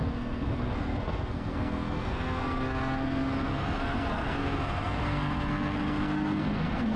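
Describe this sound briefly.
BMW E36 Spec3 race car's straight-six engine under hard acceleration, its pitch climbing and dropping again and again through gear changes and braking, heard inside the stripped cabin over road and wind noise.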